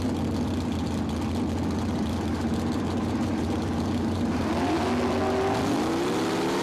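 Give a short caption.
Plymouth Duster drag car's engine at full throttle on a drag-strip pass, heard very loud from inside the car, its pitch climbing and breaking off several times through the gear changes.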